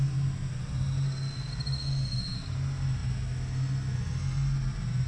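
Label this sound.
insect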